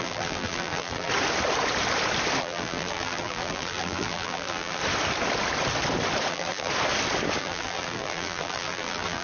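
Water rushing and splashing along the hull and wake of a Mud Hen sailboat moving under sail, a steady hiss with small splashes here and there.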